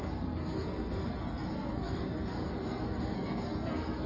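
Steady drone of a ship's engine-room machinery. The main engine itself is stopped and opened up for a piston overhaul, so the drone comes from the other plant running around it.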